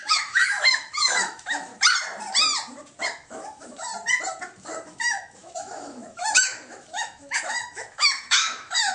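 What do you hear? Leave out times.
A litter of standard poodle puppies yipping and barking, many short high-pitched calls overlapping with hardly a break.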